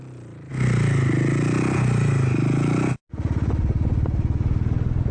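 Royal Enfield Classic 350's single-cylinder engine through an aftermarket Wild Boar silencer, with a deep, full exhaust note. It idles, then from about half a second in it is revved, its pitch rising and falling. After a sudden break just past the halfway point it runs faster, with a rapid even beat of exhaust pulses.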